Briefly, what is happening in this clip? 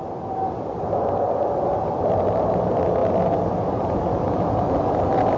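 F-104 Starfighter's J79 turbojet running with its afterburner lit on the takeoff run.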